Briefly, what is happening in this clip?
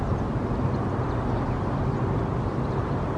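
Steady low outdoor rumble.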